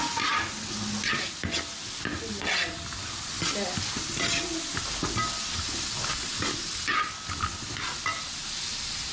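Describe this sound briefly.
Chopped carrots, green beans and peas sizzling as they sauté in a metal pot, stirred with a perforated steel skimmer that scrapes and clinks against the pot over and over, the pot ringing briefly at some strokes.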